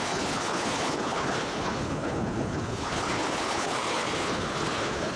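Ocean surf breaking and washing up onto a sand beach, swelling twice, with wind buffeting the microphone.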